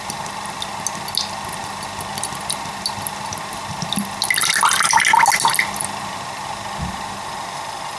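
Coconut water dripping drop by drop from a hole in a coconut into liquid in a ceramic bowl. About four seconds in, it runs as a thin pouring stream for roughly a second and a half, then falls back to single drips.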